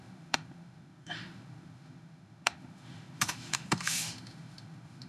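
Scattered sharp clicks of a computer keyboard and mouse: single clicks about half a second in and near three seconds in, then a quick run of four or five around three and a half to four seconds in.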